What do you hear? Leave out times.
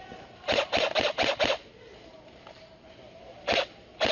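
Airsoft gun firing rapid sharp shots.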